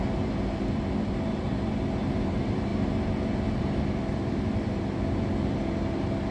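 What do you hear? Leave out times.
Scania K310UA articulated bus under way, heard from inside the passenger saloon: a steady diesel engine and drivetrain hum over a low road rumble.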